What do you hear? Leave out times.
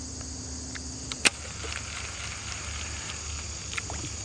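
Steady chorus of insects trilling, with a few sharp clicks and short hums from a baitcasting reel being worked.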